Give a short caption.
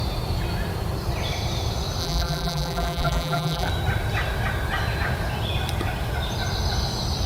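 Wild turkey gobbler gobbling in spring woods.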